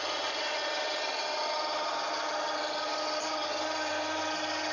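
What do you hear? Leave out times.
An electric motor running steadily under load, sounding as a set of level tones.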